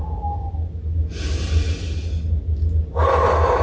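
A woman's slow deep breathing for a calming exercise, in through the nose and out through the mouth: an exhale trails off, a hissing inhale comes about one and a half seconds in, and another long exhale begins near the end.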